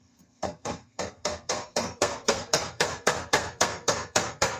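A hammer driving a cable staple into a wooden stud: a steady run of quick blows, about four a second, starting about half a second in.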